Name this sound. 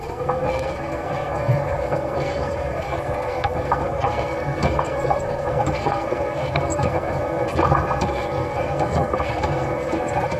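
electric tractor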